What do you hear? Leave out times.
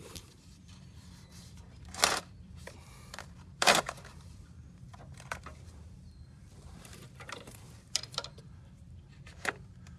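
Scattered knocks, clicks and short scrapes of tools and parts being handled, about a dozen over the stretch.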